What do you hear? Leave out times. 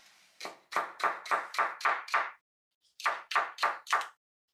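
Kitchen knife chopping vegetables into strips on a wooden cutting board.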